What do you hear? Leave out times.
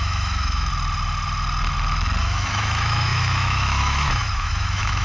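Motorcycle engine running hard at track speed under heavy wind rush over the low-mounted onboard camera.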